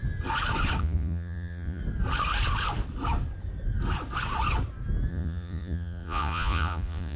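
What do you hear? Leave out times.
Large spinning fishing reel whirring in about six short bursts as line is wound in against a hooked fish. A steady rumble of wind on the microphone lies under it.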